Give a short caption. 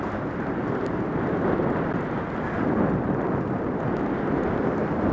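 Steady rushing wind on a helmet-mounted camera's microphone during a downhill ski run, mixed with the hiss of skis sliding on packed snow.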